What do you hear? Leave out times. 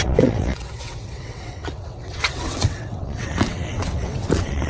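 Footsteps and rustling movement, with a few light knocks and scrapes.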